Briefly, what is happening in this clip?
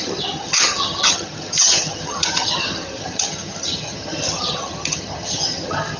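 Light, irregular clicks and ticks of a small adhesive dust-removal sticker being pressed onto and lifted off a smartphone's glass screen to pick up dust.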